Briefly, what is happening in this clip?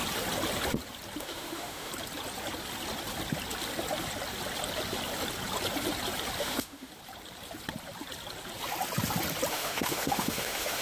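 Small mountain stream trickling and running over rocks in a steady hiss, with scattered light clicks and knocks. The water sound changes abruptly in level a few times.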